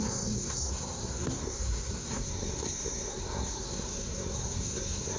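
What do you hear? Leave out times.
Crickets chirring steadily, a high continuous trill.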